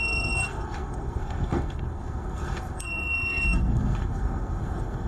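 Fluke 87 multimeter's beeper sounding twice: a steady high beep of about a second, then a shorter one about three seconds later, with a sharp click between them.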